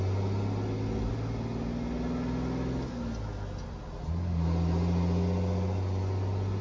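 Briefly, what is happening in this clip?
Dump truck engine heard from inside the cab while driving, pulling up in pitch through each gear.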